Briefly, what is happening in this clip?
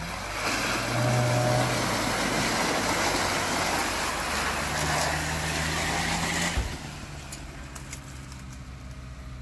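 Off-road 4x4 engines, a Toyota Land Cruiser and a Suzuki Vitara, revving in repeated bursts, rising and falling, while driving through mud and water.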